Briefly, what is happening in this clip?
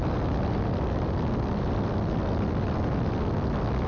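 Van's RV-7 light aircraft in flight: the steady drone of its piston engine and propeller, mixed with loud wind rush over a camera mounted outside under the wing.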